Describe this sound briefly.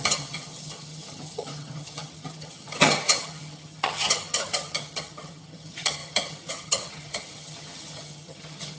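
Sliced onion sizzling in hot oil in a non-stick frying pan while it is stir-fried with long chopsticks, which clatter and tap against the pan.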